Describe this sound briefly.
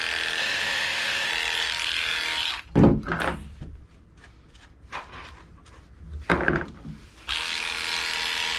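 Heiniger electric dog clipper running with a steady hum, its motor a slow one.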